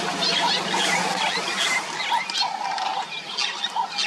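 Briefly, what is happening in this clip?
Animal calls.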